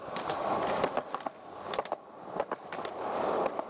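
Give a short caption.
Skateboard wheels rolling over concrete, broken by many sharp clacks and slaps from tail pops and board landings over a run of tricks.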